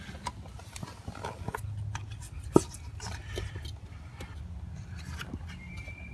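Light clicks and knocks of a plastic pry tool and hands working an ignition coil loose from the engine, with one sharp click about two and a half seconds in.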